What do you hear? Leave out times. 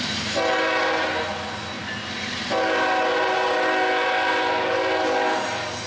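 A freight train passing close by: the lead Canadian Pacific GE ES44AC locomotive sounds its horn in a series of blasts.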